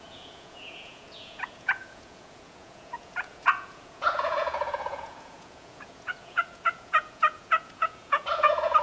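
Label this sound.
turkey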